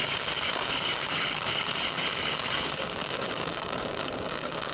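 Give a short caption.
Bicycle rolling over a crushed-gravel trail: a steady crunching tyre noise with frequent small rattles and knocks.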